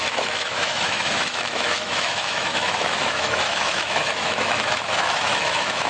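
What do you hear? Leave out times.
Tractor-driven PTO stump grinder's spinning cutter chewing into a tree stump, with the tractor engine running steadily under load.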